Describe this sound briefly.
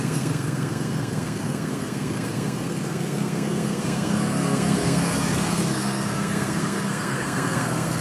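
Steady outdoor background noise: a low, engine-like hum under an even hiss, with no distinct events.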